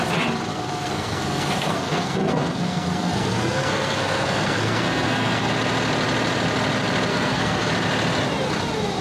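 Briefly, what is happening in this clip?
John Deere 5065E tractor's three-cylinder turbo diesel running as the tractor is driven.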